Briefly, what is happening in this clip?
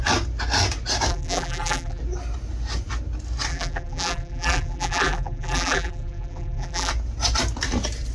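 Hand chisel and gouge paring a softwood 2x4 block, a run of short scraping cuts as chips come away.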